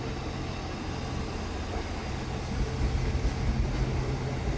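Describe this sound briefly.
A two-car JR Hokkaido KiHa 40 diesel railcar set creeps slowly into a siding, its diesel engines throbbing steadily. Several high-pitched metal squeals come from its running gear.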